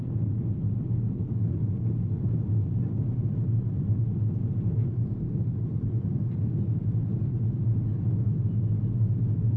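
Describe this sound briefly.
Airbus A330-200 cabin noise during the climb after takeoff: a steady, loud, low rumble of the jet engines and airflow heard through the fuselage.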